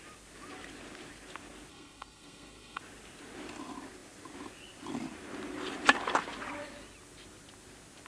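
A tennis serve on a clay court: a few light ball bounces, then a grunt and a sharp racket-on-ball crack about six seconds in, with a second crack right after.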